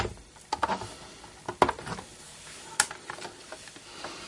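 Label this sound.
craft supplies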